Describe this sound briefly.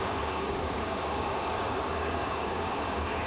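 A jet turbine running steadily and loud, a constant rush of noise with a thin high whine over it.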